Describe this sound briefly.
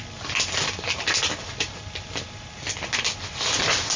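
Plastic comic-book bag crinkling and rustling as it is handled, in irregular sharp crackles.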